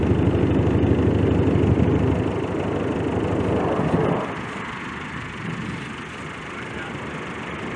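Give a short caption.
Lockheed C-130J's four Rolls-Royce AE 2100 turboprop engines and propellers running loud with a fast, even beat during the landing rollout.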